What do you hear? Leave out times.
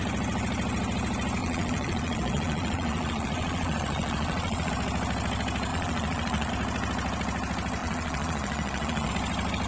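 A river boat's engine running steadily at an unchanging speed, a loud low drone.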